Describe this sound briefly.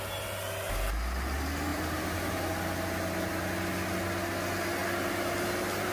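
Shantui bulldozer's diesel engine running with a steady low drone.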